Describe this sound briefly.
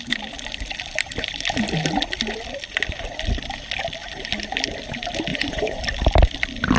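Underwater sound picked up by a submerged camera: faint water noise with a steady crackle of small clicks.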